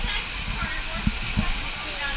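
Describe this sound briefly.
Small birds chirping and calling in a walk-through aviary, many short, scattered chirps, over faint voices of people nearby and a low rumble.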